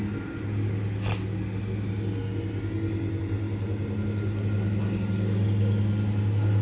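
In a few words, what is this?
vehicle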